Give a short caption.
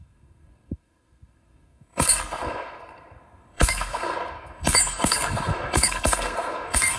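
Smith & Wesson M&P22 Compact .22 LR semi-automatic pistol firing Remington Thunderbolt rounds.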